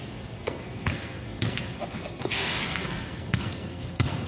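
A basketball bouncing on a concrete floor: about six irregularly spaced thuds, with a short rush of hissing noise about halfway through.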